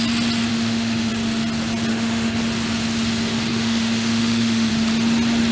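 Large John Deere farm tractor towing a beach-cleaning machine, its engine running at a steady speed with one even hum over a wash of mechanical noise; the sound starts abruptly just after the start.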